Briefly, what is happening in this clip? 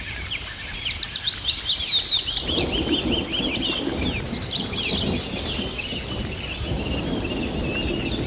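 Small birds chirping and trilling continuously in quick, overlapping phrases, over a steady low rushing background.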